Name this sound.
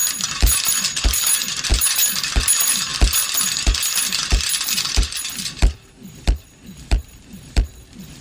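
music beat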